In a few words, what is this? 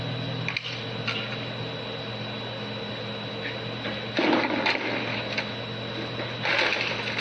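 hum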